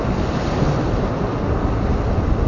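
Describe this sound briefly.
Sea waves breaking and washing over rocks on a rocky shoreline.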